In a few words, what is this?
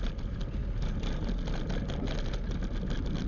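bicycle ride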